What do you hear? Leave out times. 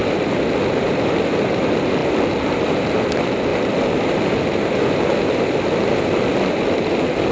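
Steady rush of wind over the microphone of a camera mounted on a road bike's handlebars, descending at speed.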